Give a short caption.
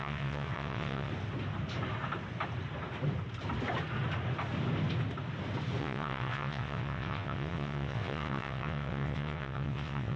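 Seawater rushing past the leeward hull of a Leopard 45 sailing catamaran, heard from inside the hull's forward cabin: a steady low rumble and hiss of water. Now and then a wave knocks against the hull.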